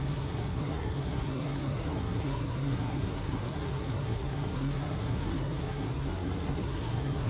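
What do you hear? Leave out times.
Robinson R44 helicopter in cruise flight, heard from inside the cockpit: a steady drone of its six-cylinder Lycoming piston engine and rotors, with a strong low hum.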